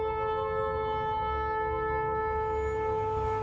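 A single long horn blast held steady on one note over a low rumble.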